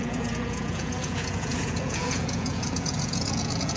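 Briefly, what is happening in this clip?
A boat's engine running steadily with a low hum, over a wash of wind and water noise.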